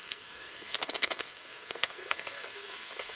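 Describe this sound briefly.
Strips of chicken of the woods mushroom frying in oil in a nonstick pan.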